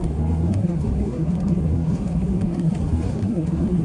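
Jet airliner's engines running: a loud, steady low rumble with faint light rattles over it.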